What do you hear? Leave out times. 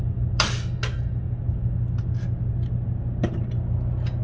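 Irregular metal clinks and sharp knocks from shopping carts being worked on.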